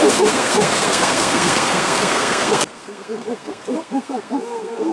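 A rapid, overlapping chorus of short rising-and-falling animal calls, under a steady hiss that cuts off abruptly a little past halfway; the calls then go on more faintly.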